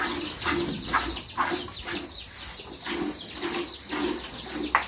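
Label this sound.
hand milking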